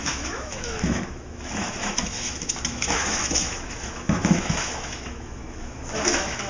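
Rustling and crinkling of pet toys and cardboard on a tile floor, with about five low knocks and a few short low calls.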